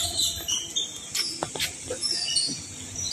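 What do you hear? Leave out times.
Birds chirping in short bursts, with a few sharp clicks scattered through.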